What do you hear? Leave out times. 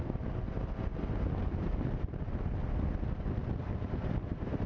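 Snowmobile engine pulling away.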